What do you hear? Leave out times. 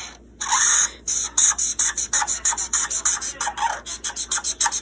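Felt-tip marker scribbling back and forth on paper in quick, repeated scratchy strokes as an area is filled in with colour.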